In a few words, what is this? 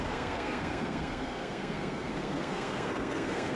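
ocean waves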